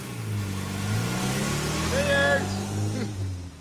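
Taxi van's engine running as the van drives, a steady low engine note that fades out near the end.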